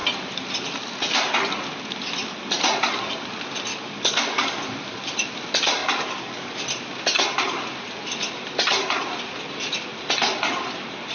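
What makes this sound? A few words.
packaging machine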